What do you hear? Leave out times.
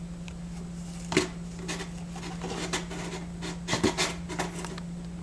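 Birman cats scrabbling against a cardboard box.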